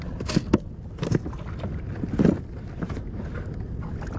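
Short knocks, thumps and rustles of gear being handled on a plastic fishing kayak, the strongest about two and a half seconds in, over a steady low rumble of wind and water.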